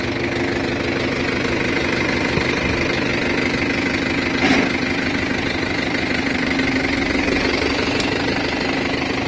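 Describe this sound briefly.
Mahindra Yuvo 575 tractor's four-cylinder diesel engine running steadily while driving an Aambal straw baler through the PTO; the baler's chains and sprockets clatter.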